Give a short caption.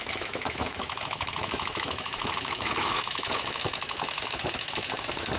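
Battery-powered crawling soldier action figure holding a toy rifle, running with a fast, even mechanical rattle like a toy machine gun.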